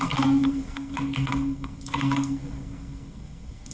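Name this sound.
computer keyboard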